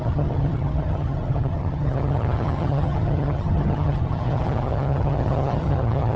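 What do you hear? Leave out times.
Wind rushing over the microphone of a skier's camera during a fast descent, with the hiss and scrape of skis on packed snow.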